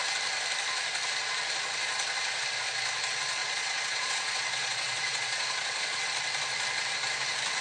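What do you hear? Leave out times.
Grizzly mini mill running steadily, spinning a flycutter held in a 3D-printed PLA MT3 collet during a facing pass on aluminum.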